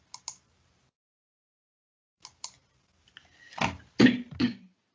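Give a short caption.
Computer mouse clicking as a presentation slide is stepped back.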